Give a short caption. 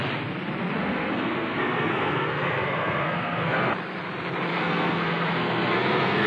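Short Sunderland flying boat's radial engines droning as it flies past.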